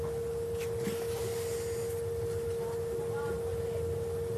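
A steady single-pitch tone, like an electrical whine, held unchanging over faint room noise.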